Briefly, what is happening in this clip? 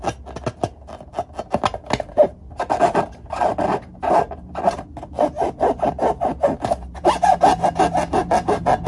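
Hands rubbing and squeezing filled rubber balloons, the rubber squeaking and scraping under the fingers in quick, dense strokes.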